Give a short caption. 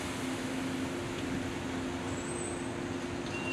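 583 series sleeper electric train standing at the platform, its onboard equipment running with a steady hum on two constant low tones over an even rushing noise.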